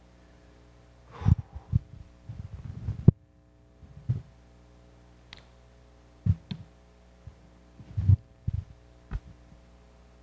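Steady electrical hum with a dozen or so irregular dull thumps and a few sharp clicks: handling noise on or near a microphone.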